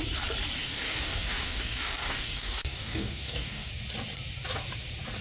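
Irregular rustling and crackling of watermelon vines, leaves and plastic mulch as a melon is picked and handled, with one louder crackle about halfway through. A steady low rumble and a steady high hum run underneath.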